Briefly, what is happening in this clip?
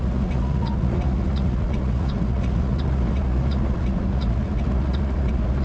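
Mercedes-Benz Atego truck's diesel engine running steadily at cruising speed, heard from inside the cab as a continuous low drone mixed with tyre and road noise.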